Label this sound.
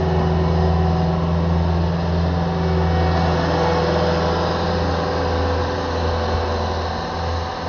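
heavy equipment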